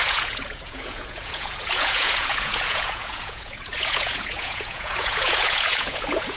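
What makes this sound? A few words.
lapping waves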